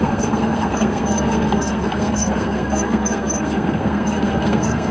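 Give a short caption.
Metal lathe running, its four-jaw chuck spinning a motorcycle bar-end insert while a cutting tool takes metal off to reduce the insert's diameter so it fits the handlebar.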